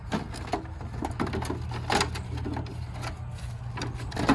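Irregular clicks and taps of a socket ratchet with an extension working a bolt, with parts being handled, over a steady low hum.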